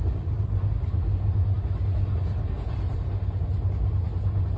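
Steady low rumble of a moving passenger train, heard from inside the coach.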